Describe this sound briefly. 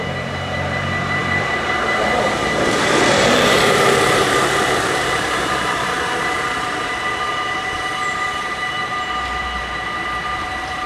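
Dutch level-crossing warning bells ringing continuously as the half-barriers come down.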